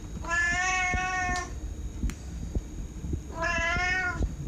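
A Bengal cat meowing twice: a drawn-out meow of about a second, then a shorter one about two seconds later.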